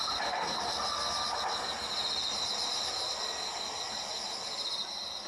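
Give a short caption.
Insects chirping in steady pulsing trills.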